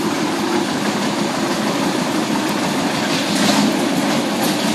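A loud, steady rushing noise with a low hum in it, with a short brighter burst about three and a half seconds in, when the lidded wok is set down on the ground.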